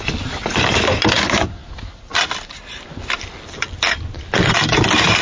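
Aluminium poles clinking and knocking against each other and the box as they are slid into a storage box, with a longer scraping slide near the end.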